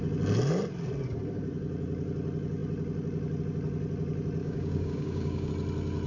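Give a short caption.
Twin-turbo 4-litre Lexus UZ V8 exhaust from short open pipes.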